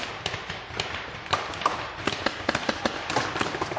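Paintball markers firing all around: a dense, irregular string of sharp pops, several a second, overlapping one another.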